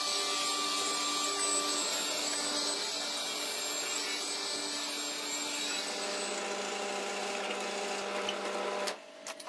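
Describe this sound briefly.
Table saw running and cutting wood.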